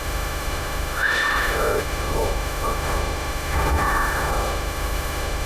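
A person's voice making a few short, high-pitched vocal sounds, over a steady low hum.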